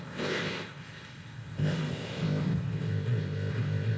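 Monster truck engine revving hard, rising and falling in a quick rev about half a second in. It then climbs and holds a steady high pitch, dips briefly just before the three-second mark, and holds steady again to the end.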